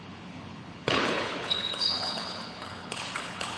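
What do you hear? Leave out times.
Table tennis rally: the ball clicking sharply off the bats and the table in quick, irregular succession, with short high squeaks of shoes on the court floor.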